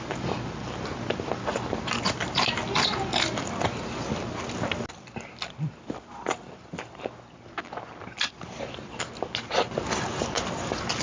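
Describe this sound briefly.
Close-up mouth sounds of a man eating beef kaldereta and rice with his hands: chewing with many wet clicks and lip smacks.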